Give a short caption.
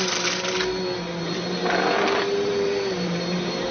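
Upright vacuum cleaner running on carpet, a steady motor hum whose pitch dips and recovers as it is pushed and pulled.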